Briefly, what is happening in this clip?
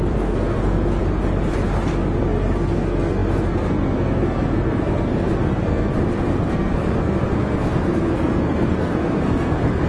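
Interior noise of a 2001 Nova Bus RTS transit bus: its Detroit Diesel Series 50 four-cylinder diesel engine runs with a steady low drone, heard from inside the cabin.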